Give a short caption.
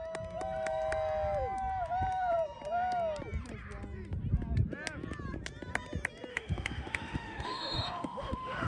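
Voices cheering a goal in long, high-pitched wordless shouts that are held and bend in pitch, coming in waves, with scattered sharp clicks.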